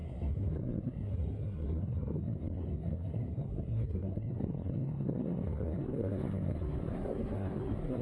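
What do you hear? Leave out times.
Wind rushing over an action camera's microphone in flight on a tandem paraglider.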